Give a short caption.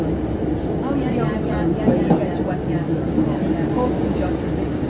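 Cabin noise of a British Rail Class 150 Sprinter diesel multiple unit under way: a steady rumble from the underfloor diesel engine and the wheels running on the rails.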